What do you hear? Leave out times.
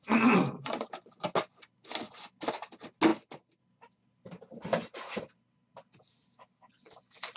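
Handling noise: irregular clicks, taps and short scraping rustles as cards, a plastic one-touch holder and a cardboard pack box are picked up, moved and set down on a table.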